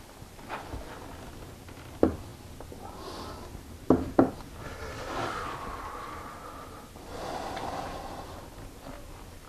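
PVC drain fittings and cans of PVC cement being handled on a wooden board: a sharp knock a little before the middle and two more close together just after it as pieces are set down, with quieter rubbing and rustling of the cement being brushed on in between.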